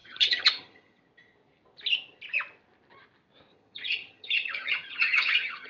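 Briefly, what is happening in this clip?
Caged budgerigars, with lovebirds among them, giving short, shrill chirps and squawks in clusters.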